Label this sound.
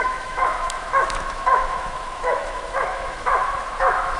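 dog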